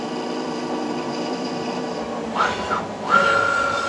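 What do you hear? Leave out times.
TRAK 1845RX CNC lathe running a turning program: a steady machine whine from the spindle and drives.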